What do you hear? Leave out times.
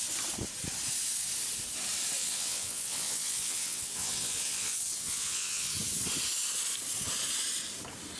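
Narrow-gauge steam locomotive.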